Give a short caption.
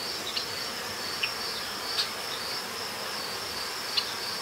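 Graphite pencil scratching on paper in runs of quick, short strokes, as when hatching shading and flicking in brow hairs. Under it, a steady high pulsing trill.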